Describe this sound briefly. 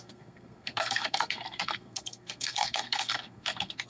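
Computer keyboard typing in quick runs of key clicks.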